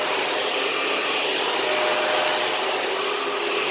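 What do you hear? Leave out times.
Dyson DC41 Animal upright vacuum cleaner running steadily, its brush roll making an unusual noise over the motor, which the owner takes as a sign the brush roll needs cleaning out again.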